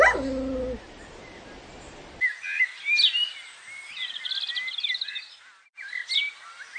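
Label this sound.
big cat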